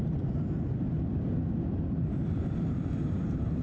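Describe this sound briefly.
Steady cabin noise inside an Airbus A350-900 airliner climbing after takeoff: an even, low rumble of engine and airflow noise at a constant level.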